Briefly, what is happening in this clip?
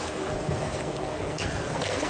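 Steady rush of a wide river's current washing along a rocky bank.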